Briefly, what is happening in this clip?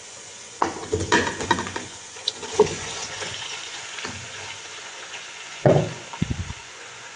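Raw chicken pieces dropped into a pot of hot oil, sizzling as they land, with knocks of the chicken, plate and spatula against the pot.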